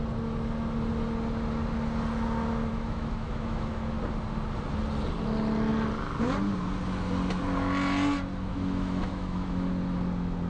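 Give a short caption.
Nissan 350Z's 3.5-litre V6 heard from inside the cabin while driving, a steady engine drone over road noise.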